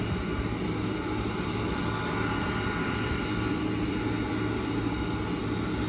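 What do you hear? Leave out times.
Boeing 747-400 Dreamlifter's turbine engines running at low power as it is moved by a tug: a steady jet rumble with several high, constant whines.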